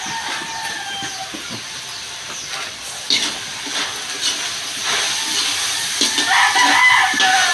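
A rooster crowing, one long falling call near the start and another near the end. In between, a metal spatula scrapes and clatters against a wok as carrots are stir-fried over a wood fire, with a light sizzle.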